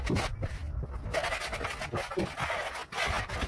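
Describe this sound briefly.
Repeated scraping and rubbing of tools and gloved hands on damp sand-cement floor screed.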